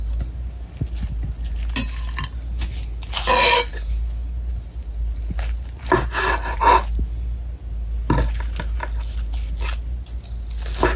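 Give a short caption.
Chef's knife chopping a rolled thin egg omelette on a wooden cutting board: repeated sharp knocks of the blade on the board.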